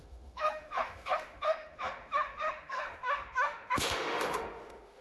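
English Springer Spaniel barking in a rapid run, about four barks a second, then a single loud gunshot about three and a half seconds in, ringing out briefly. The shot is fired at a wild boar.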